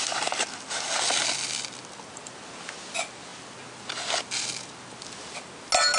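Soft rustling and shuffling for the first two seconds, fainter later, then near the end a sharp clink of a metal spoon striking an enamel camping mug, ringing briefly.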